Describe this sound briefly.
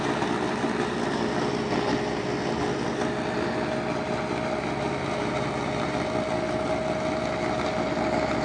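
CAT compact track loader running hard while driving a hydraulic Erskine 1812 snowblower attachment.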